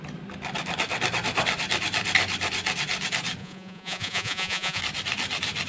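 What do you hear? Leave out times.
Wooden pestle grinding shallots and garlic against a rough stone mortar (cobek), a gritty rhythmic rubbing and scraping in runs of strokes with several short pauses.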